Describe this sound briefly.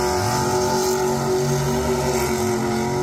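A burnout car's engine held at high revs while its rear tyres spin and smoke.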